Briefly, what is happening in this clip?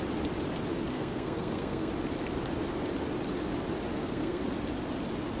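Steady, unbroken hissing noise ambience, a rain- or storm-like rush with a deeper band at its bottom and faint scattered ticks, constant in level throughout.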